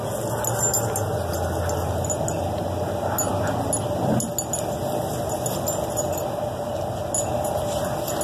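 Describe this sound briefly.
A Beagle and a young Staffordshire bull terrier puppy at play, with a few short, scattered dog vocalizations.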